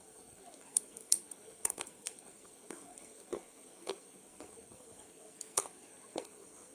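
Crisp cracks and crunches of someone biting and chewing hard, dry clay chunks: about a dozen sharp, irregular crunches, the loudest about a second in.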